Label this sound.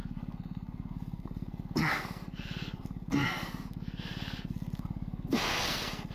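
motorcycle engine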